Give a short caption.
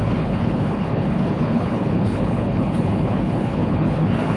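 Metal fidget spinner spinning on its ball bearing on a tabletop, a steady low rumble without a break.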